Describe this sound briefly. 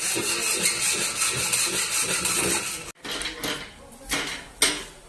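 Hacksaw cutting a metal pipe clamped in a pipe vise, with steady back-and-forth strokes.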